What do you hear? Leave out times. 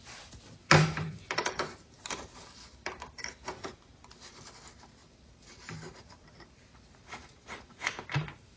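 Scattered metal clicks, knocks and scrapes of hand work on a motorcycle gearbox as its filler plug is unscrewed and taken out.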